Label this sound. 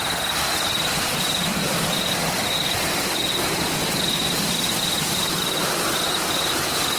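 insect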